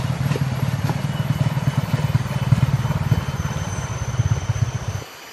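A small engine running steadily with a low, fluttering hum, cutting off suddenly near the end.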